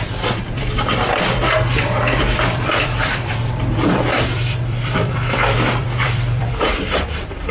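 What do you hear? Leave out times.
Scattered clicks, knocks and fabric rubbing from a paramotor harness as a foam-padded carbon fiber seatboard is worked into its seat by hand.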